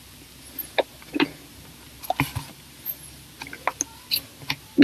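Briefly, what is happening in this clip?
Irregular soft clicks, taps and smacks from hands moving and touching each other while signing.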